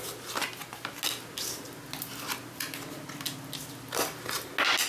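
Rider-Waite tarot cards being dealt one at a time from the deck onto a table: light clicks and brief slides of card against card and tabletop, the loudest a little after three and a half seconds in and again about four and a half seconds in.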